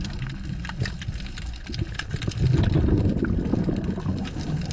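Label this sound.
diver bubbles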